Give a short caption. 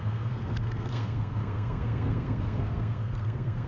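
Steady wind rushing and rumbling over the bike-mounted camera's microphone while cycling along at speed, mixed with road noise.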